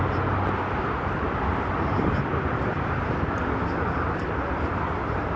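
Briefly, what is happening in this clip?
Motorboat under way: a steady engine drone under a rushing hiss of wind and water.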